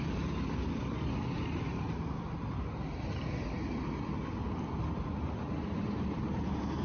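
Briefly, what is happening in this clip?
Road traffic passing on a busy road: cars, motorcycles and trucks go by with a steady rumble.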